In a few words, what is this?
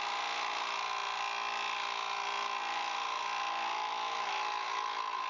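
impact wrench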